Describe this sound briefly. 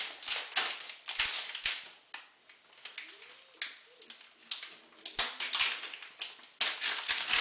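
Close, irregular rustling, crackling and clicking of things being handled.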